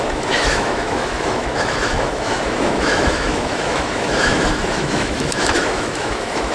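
Wind rushing over the microphone and fat-bike tyres rolling on the trail as the rider pedals hard, a steady rush with a faint swish that returns about every second.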